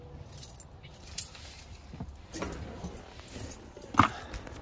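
Keys jangling as a hand rummages in a truck's centre-console cupholder, with scattered clicks and knocks; the sharpest knock comes a little after four seconds in.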